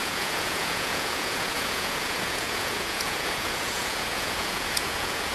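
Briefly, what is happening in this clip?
Steady even hiss.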